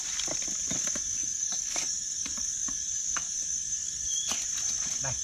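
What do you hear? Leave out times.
Wood fire crackling with irregular sharp pops and snaps, over a steady high chirring of crickets.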